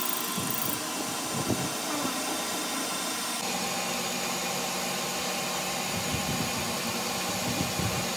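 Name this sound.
lathe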